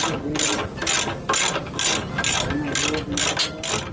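Hand ratchet wrench clicking through quick back-and-forth strokes on a bolt, about three rasping bursts a second.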